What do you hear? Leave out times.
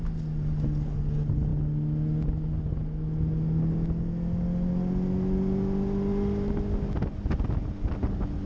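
Subaru WRX wagon's turbocharged EJ207 flat-four engine running at a steady cruise.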